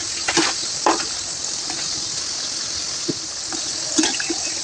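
Thekua dough cakes deep-frying in hot oil in a pan: a faint, steady sizzle, with a few light clicks, the sharpest about a second in.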